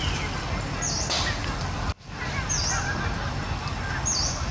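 Outdoor woodland ambience: a steady hiss of background noise with a bird's short high call repeating about every second and a half, and a few fainter chirps. The sound drops out briefly a little over two seconds in.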